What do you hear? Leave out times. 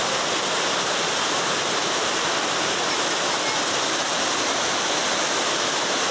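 Shallow river rapids rushing over rocks and gravel bars: a steady, unbroken rush of water.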